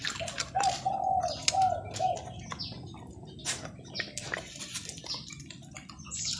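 Bird calls: a run of about five short, evenly spaced cooing notes, like a dove's, with scattered high chirps from small birds. Sharp clicks and knocks are scattered through it.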